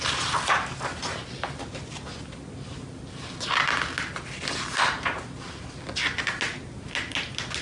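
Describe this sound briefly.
Pages of a picture book being turned one after another: short papery rustles and flaps at irregular intervals, with quieter gaps between them.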